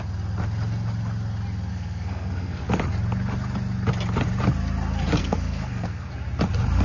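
Solid-axle-swapped Toyota Tacoma's engine running steadily at low revs as the truck crawls up a rock ledge, with several sharp knocks from about three seconds in.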